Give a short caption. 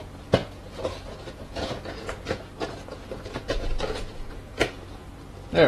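Scattered small clicks, taps and rustles of a shiny toy packaging box being handled and closed up.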